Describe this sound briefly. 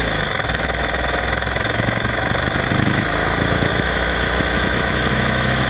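Onboard sound of a 450 cc single-cylinder supermoto engine revving hard and dropping back again and again as the bike accelerates out of corners and brakes into the next.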